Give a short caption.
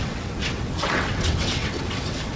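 Bible pages being leafed through: soft, repeated paper rustles.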